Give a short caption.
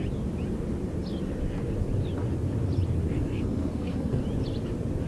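Birds calling: many short, scattered chirps, over a low steady rumble.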